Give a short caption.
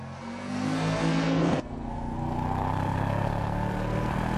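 Mercedes-Benz SLS AMG's 6.2-litre V8 engine pulling under acceleration, its pitch climbing steadily, in several edited takes that cut in and out abruptly.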